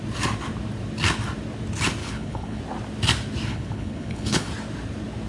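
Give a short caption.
Chef's knife dicing bell pepper on a plastic cutting board: about six soft, separate chops at an uneven pace.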